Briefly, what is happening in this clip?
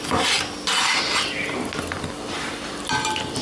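Kitchen knife cutting pickled bamboo shoots on a wooden cutting board.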